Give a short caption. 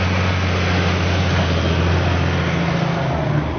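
Fendt Favorit 512 C tractor's six-cylinder diesel engine working hard while ploughing.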